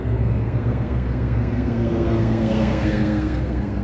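Motor traffic: a steady low engine hum, with a vehicle passing and swelling briefly a little past halfway.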